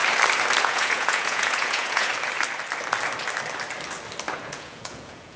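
Audience applauding, loudest at first, then thinning out and dying away about five seconds in.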